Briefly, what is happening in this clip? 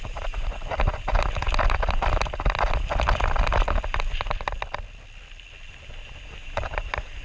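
Mountain bike descending fast on dry, rocky dirt singletrack: tyres on loose dirt and the bike rattling and clattering over rocks, with wind rumbling on the microphone.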